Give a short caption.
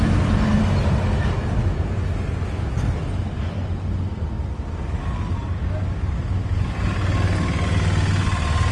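Road traffic: engine and tyre noise of vehicles passing on a road, swelling and fading a few times over a steady low rumble.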